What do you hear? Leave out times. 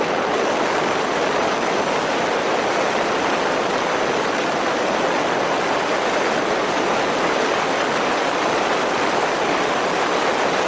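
Steady rushing noise of airflow and propellers on an MFD Crosswind Nimbus Pro twin-motor RC plane in flight, picked up by a camera mounted on its fuselage, with a faint high whine held steady throughout.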